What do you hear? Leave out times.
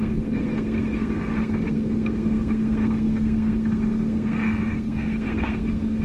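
A boat engine running steadily with an even hum.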